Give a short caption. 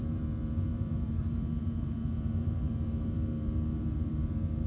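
Steady in-cabin drone of a Boeing 737-700's CFM56-7B jet engines and airflow: a loud, even rush with a hum of several fixed tones that holds unchanged throughout.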